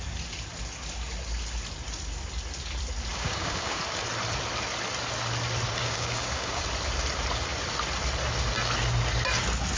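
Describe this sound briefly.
Chunks of lamb and fat sizzling as they fry in a large pot, stirred with a wooden spoon.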